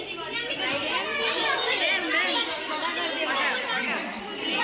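A crowd of children chattering and calling out all at once, many high voices overlapping without a pause.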